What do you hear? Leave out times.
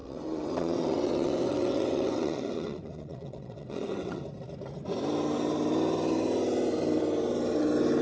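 Scale RC rock crawler truck climbing rock.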